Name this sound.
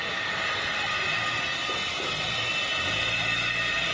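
machine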